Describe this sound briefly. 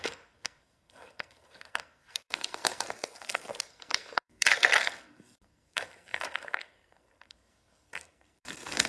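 Plastic bags of frozen fruit crinkling as they are picked up and handled, in irregular bursts with short pauses.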